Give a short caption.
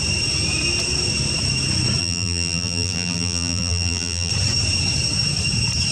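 Steady, high-pitched insect chorus droning without a break, two even tones over a low background hum.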